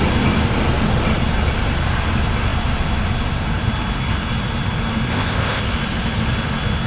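Three ChME3 shunting diesel locomotives coupled together and moving away, their diesel engines a steady low rumble that slowly fades as they recede.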